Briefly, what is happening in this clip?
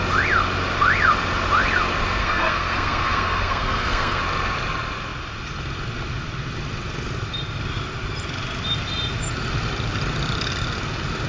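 Steady engine and traffic noise from riding a motor scooter in dense city traffic.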